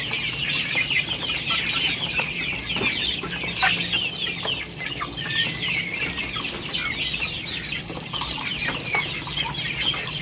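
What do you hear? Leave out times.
Poultry feeding on shredded cabbage: chickens cluck and give many short high chirps, while sharp clicks of bills pecking come through.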